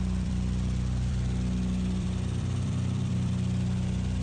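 The radial engines and propellers of a WWII B-25 bomber running steadily in flight, heard from inside the aircraft as a loud, even drone with a slight swell about one and a half seconds in.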